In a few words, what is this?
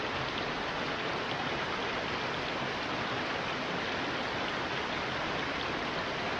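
running water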